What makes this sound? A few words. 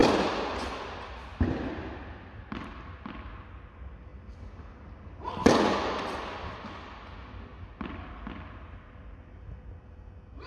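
tennis racket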